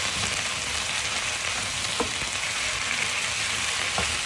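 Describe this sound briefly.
Onion, bell pepper and pineapple chunks sizzling in olive oil in a frying pan, with a spoon stirring and now and then clicking against the pan.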